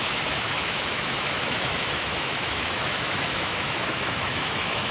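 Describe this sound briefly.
A small waterfall with water rushing and cascading over rock slabs.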